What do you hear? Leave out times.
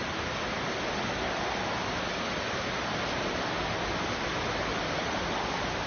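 Strong wind from a nearby tornado rushing steadily and buffeting the phone's microphone.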